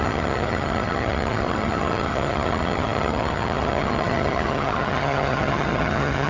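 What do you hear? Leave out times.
Diesel freight locomotive and train approaching, growing louder. High-pitched squealing from the wheels comes first.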